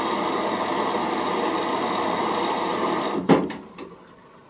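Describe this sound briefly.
Hoover Optima OPH714D washing machine's water inlet valve open, with water rushing steadily into the machine to fill for the pre-wash after load sensing.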